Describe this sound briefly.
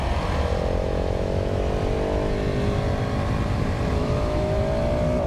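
KTM 690 SMC R's single-cylinder LC4 engine accelerating on the road, its note climbing in several long pulls and dropping back between them.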